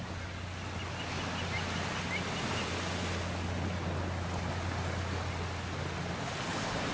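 Small waves breaking and washing gently at the shoreline, a steady soft surf, with a low steady hum underneath. A few faint, quick high bird chirps come about a half to two and a half seconds in.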